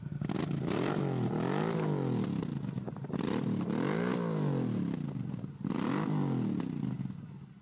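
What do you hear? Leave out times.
Moto Guzzi V7's air-cooled 90-degree V-twin revved several times, the pitch rising and falling with each blip of the throttle.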